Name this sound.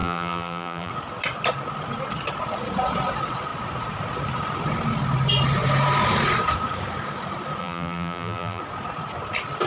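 background hum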